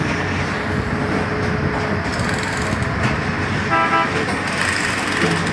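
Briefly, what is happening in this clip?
Track-laying machine running at work, a steady dense mechanical noise.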